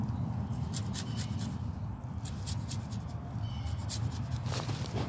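A knife blade cutting notches into the exposed wood of a pine trunk, in short scraping strokes that come in clusters, to tap the tree for sap.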